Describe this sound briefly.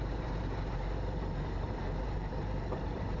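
Motor of an amusement-park track ride car running steadily, heard from the open driver's seat as the car drives along its guided track.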